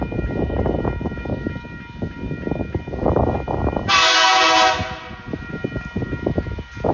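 TasRail TR-class diesel locomotive TR16 sounding one short horn blast of under a second, about halfway through, as it approaches a level crossing. Under it runs a steady low rumble of the approaching train, with steady ringing tones of the level-crossing warning in the background.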